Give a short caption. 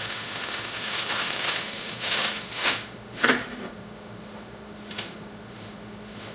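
Sandwich-making sounds: a plastic bread bag rustles and bread is handled, with a few small clicks.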